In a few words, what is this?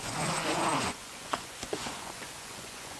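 dog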